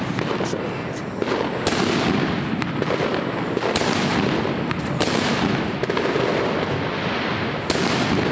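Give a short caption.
Pyrostar Super Centipede firecracker mat going off in a dense, unbroken rattle of cracker bangs.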